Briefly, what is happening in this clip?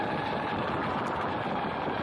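Electric skateboard's dual rear motors whining while riding.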